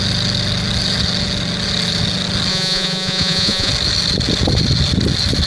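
Gear train of a hand-cranked tellurion orrery turning with a steady low whirr, joined from about four seconds in by a run of irregular knocks and clunks.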